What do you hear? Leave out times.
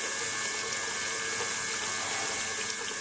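Submerged ultrasonic transducer running in a water-filled stainless tank, with water flowing over it.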